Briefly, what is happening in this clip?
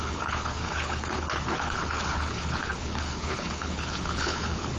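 Origami paper being handled and creased by fingers: irregular small crinkles and crackles as a folded flap is pulled out and pressed into shape.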